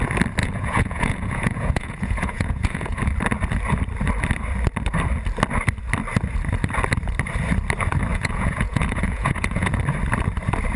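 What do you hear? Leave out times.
Water rushing and splashing against a surfboard-mounted GoPro as the board slides across a breaking wave, mixed with wind on the microphone: a steady, loud, low-heavy rumble.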